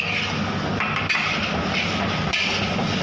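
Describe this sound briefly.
Metal spatula scraping and knocking rapidly against a wok while chicken and vegetables are stir-fried.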